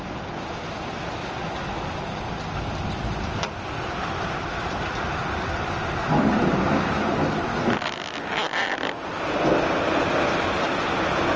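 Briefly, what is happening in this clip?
Heavy thunderstorm rain pouring steadily, a continuous rushing noise.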